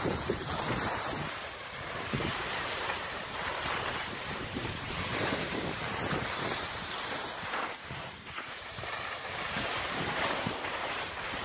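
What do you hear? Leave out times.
Wind rushing over the microphone of a moving skier, mixed with skis hissing and scraping over packed snow.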